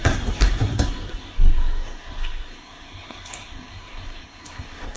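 Computer keyboard typing: a quick run of keystrokes, then one loud dull thump about one and a half seconds in, followed by a few scattered clicks.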